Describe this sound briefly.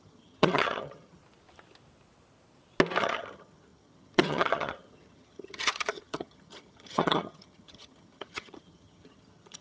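A hand tool striking a wooden block.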